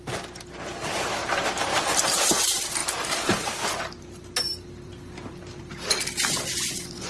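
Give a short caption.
Crunchy food being chewed from a bowl eaten with a spoon: loud, irregular bursts of crunching, over a faint steady hum.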